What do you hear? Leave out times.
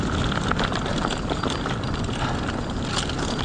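Wind buffeting the action camera's microphone over the rumble of an Orbea Occam mountain bike's tyres rolling along the trail at speed.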